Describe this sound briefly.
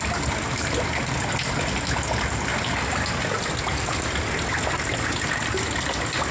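Muddy floodwater flowing and gushing, a steady rushing noise with no breaks.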